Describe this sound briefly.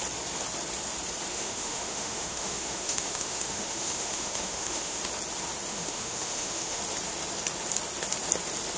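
Button mushrooms frying in hot oil in a nonstick wok, stirred with a spatula: a steady high sizzle dotted with scattered sharp pops and clicks.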